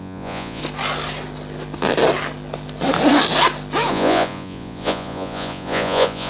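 Zipper on a fabric school backpack being pulled along its track in several short runs, the longest a little past the middle.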